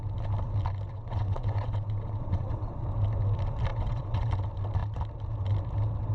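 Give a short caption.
Steady wind rumble on a bike-mounted camera's microphone as a mountain bike rolls down a rough dirt road, with frequent knocks and rattles from the bike over the bumps.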